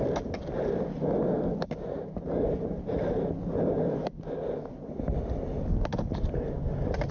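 Footsteps crunching over rocks and dry leaves, about two steps a second, with the sharp clicks of trekking-pole tips striking rock. A low rumble joins about halfway through.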